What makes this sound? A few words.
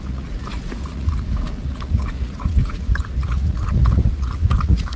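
dog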